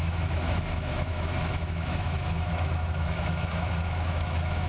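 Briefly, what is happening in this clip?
Kitfox light aircraft's engine and propeller droning steadily in level flight, under a constant rush of airflow.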